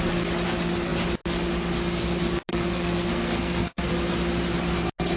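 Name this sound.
hum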